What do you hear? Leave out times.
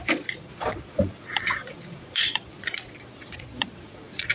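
Irregular sharp clicks and taps of hard plastic as a Plarail toy train chassis is handled and its parts are fitted together.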